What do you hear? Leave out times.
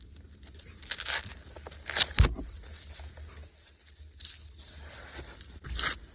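Fibrous bark being torn and stripped from a log by hand: a quiet rustle of fibres.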